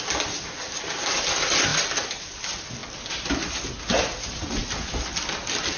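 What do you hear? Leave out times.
A litter of puppies play-fighting in shredded-paper bedding.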